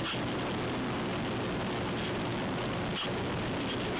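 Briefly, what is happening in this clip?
Loud, steady rushing noise with a low hum underneath and a few faint clicks.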